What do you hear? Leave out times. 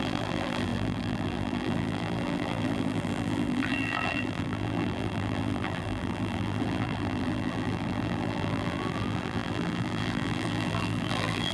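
Cat 385C hydraulic excavator digging: its diesel engine runs steadily, the engine note stepping up and down as the hydraulics take load.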